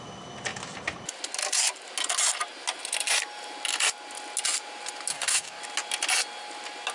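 Short, scattered bursts of light metallic clicking and rattling as the 8 mm screws holding the underbody rock shield are backed out and handled.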